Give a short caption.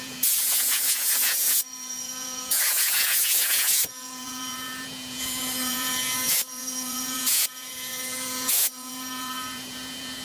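CNC router spindle running with a steady whine as its cutter bores round recesses into a camphor laurel board.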